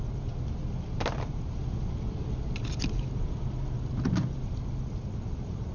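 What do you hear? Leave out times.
Plastic cassette tapes clacking as they are handled: a few sharp clicks.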